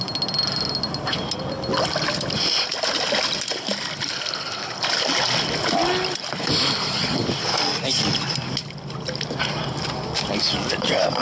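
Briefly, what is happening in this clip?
A hooked fish splashing at the water's surface as it is scooped up in a landing net, with water sloshing around the net.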